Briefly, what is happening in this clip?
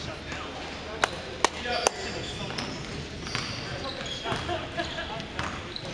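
Basketball game in a gym: the ball bouncing on the hardwood court, with players' voices calling out.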